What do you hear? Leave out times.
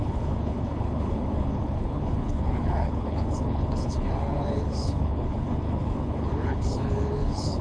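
Datsun 810 Maxima's engine and tyres droning steadily, heard inside the cabin as the car rolls slowly over wet pavement.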